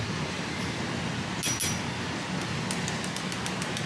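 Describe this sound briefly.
Fine-mesh sieve tapped rapidly to sift cocoa powder, a fast, even ticking over most of the stretch with a faint high ring.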